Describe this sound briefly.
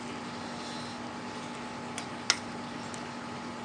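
Close-up eating sounds: scattered wet mouth clicks and smacks of chewing instant noodles with raw papaya leaves, a few louder than the rest, over a steady background hum.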